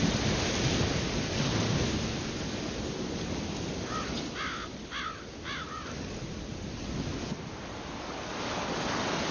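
Sea surf washing on a sandy beach: a steady rushing with wind on the microphone, easing a little in level. Just before halfway, four short calls sound in quick succession.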